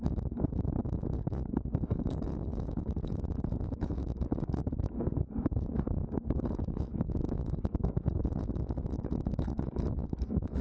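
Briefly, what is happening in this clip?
Mountain bike ridden over a rough cross-country trail, heard through a mounted camera: a constant low rumble of tyres and wind on the microphone, with many irregular rattles and knocks from the terrain.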